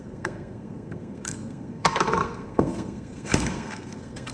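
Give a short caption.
Screwdriver and the plastic housing of a small desk fan being handled during disassembly.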